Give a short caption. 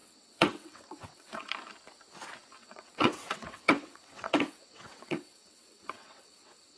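Steady chirring of crickets, with a few scattered knocks.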